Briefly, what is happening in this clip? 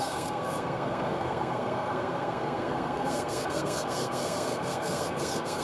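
Wood lathe running with a steady hum while a hand-held turning tool scrapes and cuts a spinning wooden blank, with irregular crackling as the cut bites.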